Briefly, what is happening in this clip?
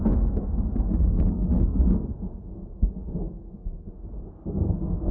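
Rolling thunder.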